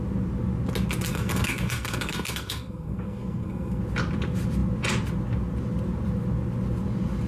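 A quick run of light, sharp clicks lasting about two seconds, followed by two single clicks a little under a second apart, over a faint steady room hum.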